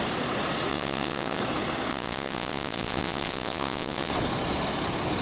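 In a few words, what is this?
truck engine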